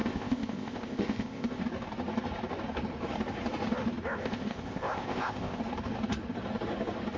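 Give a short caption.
Metre-gauge train running along the track, heard from inside the rear cab: a steady low rumble and hum of the wheels and running gear, with a few sharp clicks along the way.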